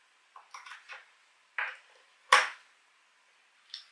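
Small brass hinges handled and set down on a pine tabletop: a string of light metal-on-wood clicks and knocks, with one sharper knock about two and a half seconds in. Near the end a drill bit clicks into the chuck of a cordless drill.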